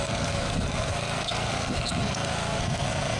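Pressure washer running with a steady hum, with wind buffeting the microphone.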